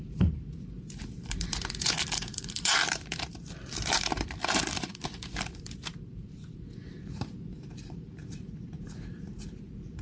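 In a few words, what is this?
card pack wrapper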